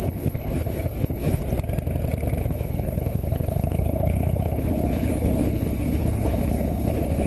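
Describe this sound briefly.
Harley-Davidson V-twin engine of a chopper trike running steadily while riding in traffic.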